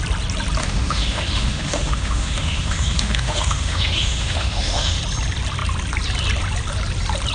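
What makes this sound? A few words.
bird; stream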